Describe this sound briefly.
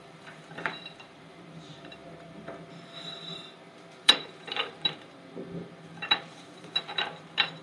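Irregular clinks and knocks of kitchen dishes and utensils over a steady hum.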